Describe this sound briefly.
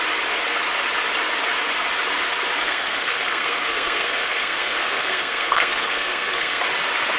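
Steady hiss of running water.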